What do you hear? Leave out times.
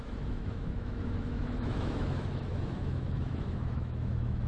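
Heavy wind noise on the rider's microphone over the Yamaha MT-07's parallel-twin engine running steadily at road speed.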